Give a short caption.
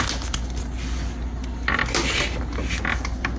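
Light, scattered clicks, taps and rustles of peanuts in the shell and a grey squirrel on wooden deck boards.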